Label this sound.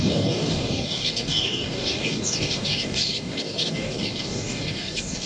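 bird flock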